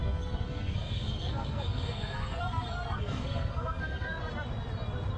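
Busy street ambience: several people's voices in a crowd, over a steady low rumble of traffic.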